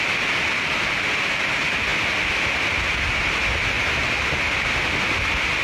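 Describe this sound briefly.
Steady hiss of a wall-mounted air conditioner running in a small room.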